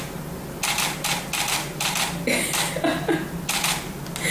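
A baby tasting a lemon slice, her lips and mouth making a quick irregular run of wet smacks and clicks, with a few short grunts about halfway through, over a low steady hum.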